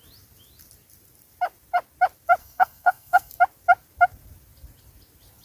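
Southern red-billed hornbill calling: a series of about ten loud, evenly spaced clucks, roughly three a second, that stops abruptly after about three seconds.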